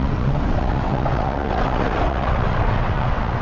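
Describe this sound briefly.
Steady low rumble and hiss of a moving vehicle heard from on board, with a soft wash of outdoor background noise that swells a little now and then.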